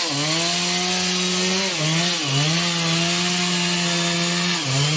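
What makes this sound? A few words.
chainsaw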